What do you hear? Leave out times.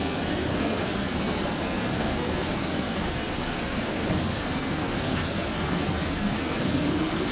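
Steady, heavy rain.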